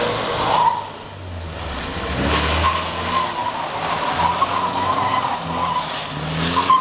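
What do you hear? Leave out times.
Lancia Flavia Coupé 1.8 fuel-injected flat-four engine revving hard in repeated rising surges, with the tyres squealing in long wavering squeals as the car is slid around the cones of a slalom course.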